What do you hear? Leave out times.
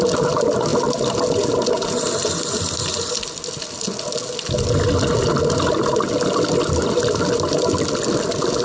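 A scuba diver breathing through a regulator underwater.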